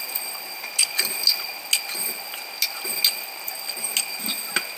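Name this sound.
clicks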